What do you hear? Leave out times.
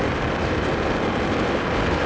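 Wind rushing over the microphone together with a Honda motorbike's small engine and tyres running steadily at low road speed.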